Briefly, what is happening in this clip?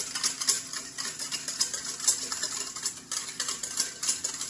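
Wire whisk beating a thin oil-and-vinegar dressing in a stainless steel mixing bowl, its wires clicking against the metal in a quick, steady rhythm.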